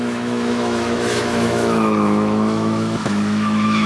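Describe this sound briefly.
Drift car's engine held high in the revs while its rear tyres screech in a long slide through a corner.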